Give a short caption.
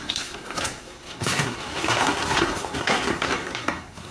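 Rustling and scraping of an Ortlieb seat pack's waterproof fabric and nylon straps being handled under a bicycle saddle, with scattered small clicks.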